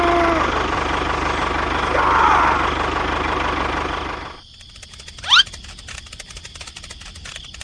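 A mini tractor engine running steadily for about four and a half seconds, then cutting off abruptly. After the cut comes a quieter, fast, even clicking, with one sharp rising squeak about a second later.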